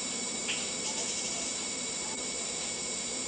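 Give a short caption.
Plugged-in PowEver ACK-E8 AC power adapter, with no camera drawing power, giving off a steady electrical hum and whine made of several fixed tones over a faint hiss. This is the noise these adapters are said to make whenever they are plugged in.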